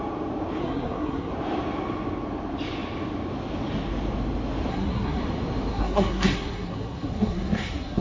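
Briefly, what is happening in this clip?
RATP MF77 metro train pulling into the station: a rumble that grows louder as it approaches, with wheels clacking over rail joints as it passes.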